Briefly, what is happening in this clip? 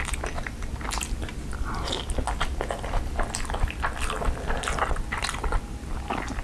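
Close-miked chewing of a mouthful of rice and egg curry, with wet mouth smacks and many small clicks throughout, over a steady low hum.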